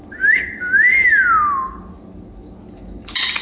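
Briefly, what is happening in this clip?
Cockatiels calling.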